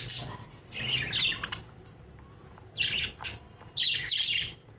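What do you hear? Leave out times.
Budgerigar chattering and squawking: clusters of short, harsh, high-pitched calls broken by brief pauses.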